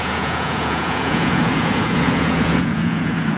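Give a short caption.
John Deere combine harvester running in the field, a steady engine drone with a constant hum.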